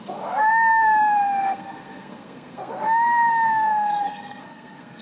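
Two long, drawn-out animal calls, each steady in pitch and sagging slightly toward its end, a little over a second apart, with a third call starting right at the end. A few faint short high chirps come in between.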